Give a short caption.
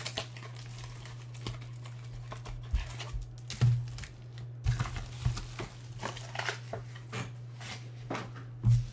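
Plastic wrap on trading card packs crinkling and tearing as it is pulled off by hand, with frequent sharp clicks and clatter of hard plastic card cases being handled. A steady low hum runs underneath.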